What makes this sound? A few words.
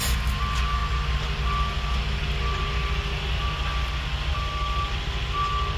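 reversing alarm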